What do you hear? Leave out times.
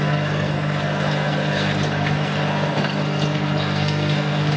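Maksindo MKS-SYB66 juice residue separator's electric motor running steadily with a low hum as it grinds soybeans and separates the pulp from the soy milk.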